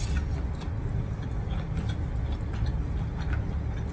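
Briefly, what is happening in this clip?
Person eating: chewing and mouth sounds with scattered sharp clicks of a plastic fork against a foil tray, over a steady low hum.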